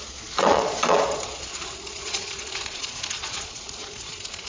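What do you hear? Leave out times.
Green-pea paste sizzling faintly in a nonstick pan as a silicone spatula stirs and scrapes it.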